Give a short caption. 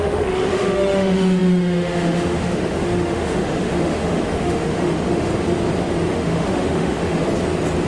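Škoda 14Tr01 trolleybus heard from inside the cabin while under way.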